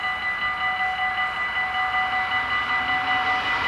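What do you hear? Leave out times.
Dutch level-crossing warning bells ringing rapidly and steadily while an NS Mat '64 (Plan V) electric train passes.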